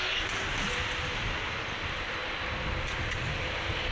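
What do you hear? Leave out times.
Rolls-Royce Trent XWB turbofans of an Airbus A350-900 running as the airliner lines up on the runway.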